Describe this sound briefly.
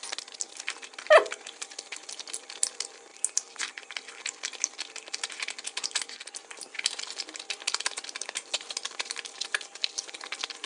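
Close-miked eating.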